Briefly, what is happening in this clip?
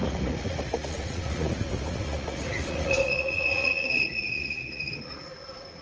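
Long freight train of container wagons rolling past: a steady low rumble with rail clatter.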